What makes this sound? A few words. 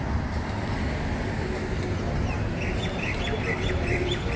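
bird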